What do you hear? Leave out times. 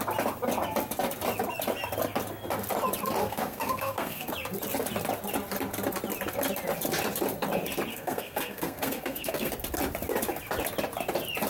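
Flock of half-grown chickens eating fattening feed: a constant run of quick beak taps on the feed dishes and concrete floor, with soft clucking among them.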